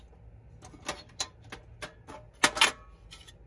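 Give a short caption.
Irregular metallic clicks and knocks as a Coleman butane canister is handled and fitted into the canister compartment of a portable butane camp stove.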